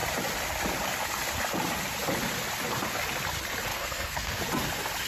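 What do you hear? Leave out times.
Brush scrubbing inside a water-filled stainless-steel cattle drinking trough: steady splashing and sloshing of water, with irregular sharp knocks as the brush hits the steel.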